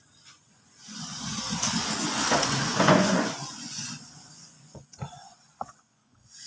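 A motor vehicle passing by: engine and road noise swell over about three seconds and fade away, followed by a few light clicks and taps.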